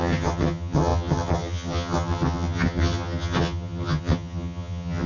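Irregular series of clicks and knocks, about a dozen, the loudest about three and a half seconds in.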